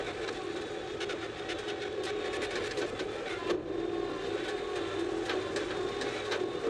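Skid steer loader's engine running steadily as the machine drives, with frequent clanks and rattles from the loader and one sharper knock about three seconds in.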